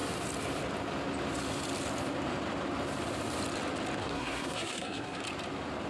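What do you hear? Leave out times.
Steady road traffic noise, with several vehicles passing one after another.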